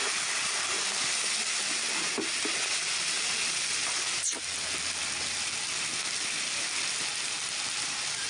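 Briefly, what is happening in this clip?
Chicken pieces with coriander and mint leaves frying in a pot, a steady sizzle with occasional sharp pops.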